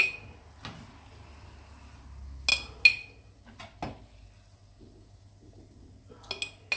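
A metal spoon clinking against a glass jar as the paste is spooned in from a frying pan. Sharp ringing clinks come in quick pairs or threes, at the start, about two and a half seconds in and near the end, with a few duller scrapes and knocks between.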